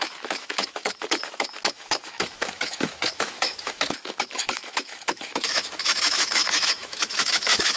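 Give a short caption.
A long-handled hoe striking and scraping dry sandy clay soil in quick repeated chops, with stretches of denser scraping as loose earth is dragged.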